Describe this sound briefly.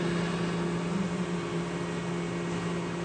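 Mazak Integrex I-150 mill-turn CNC machine running steadily, its spindle humming as an end mill cuts clearance behind a flintlock tumbler. The hum holds two steady low tones over an even machining noise.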